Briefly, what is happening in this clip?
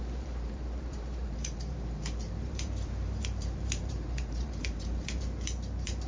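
Grooming shears snipping the hair on a dog's face.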